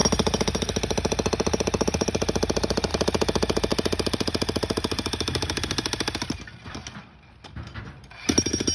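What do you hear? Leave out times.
Bosch Brute Turbo electric breaker hammer pounding and breaking up concrete with a fast, even hammering rattle.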